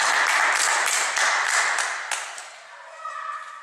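A small group applauding, the clapping dying away about two and a half seconds in.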